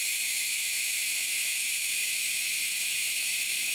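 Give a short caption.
DC TIG welding arc at about 35 amps, no filler rod, hissing steadily as a tack weld is laid. It starts abruptly.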